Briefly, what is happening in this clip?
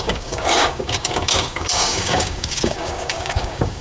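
Irregular metallic clicks and light knocks as short bolts are handled and threaded by hand into the engine mounts of a jet ski hull.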